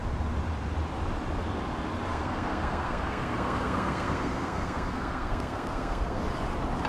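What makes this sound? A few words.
traffic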